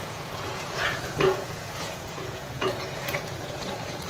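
A spatula stirring chicken pieces and ground spices in a kadai: a few faint scrapes and ticks over a low sizzle.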